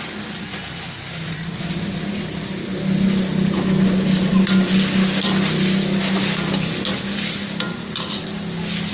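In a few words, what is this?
spoon on wok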